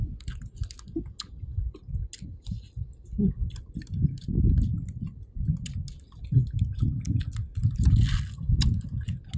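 Corn on the cob being bitten and chewed close to the microphone: a run of small sharp clicks and crunches over a constant low rumble.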